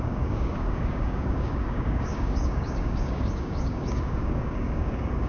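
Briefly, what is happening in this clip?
A steady low rumble of outdoor background noise.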